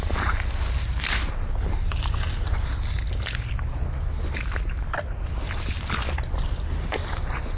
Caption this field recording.
Walking through heather, Sphagnum moss, peat, water, ST350, binaural decode, Glasson Moss Nature Reserve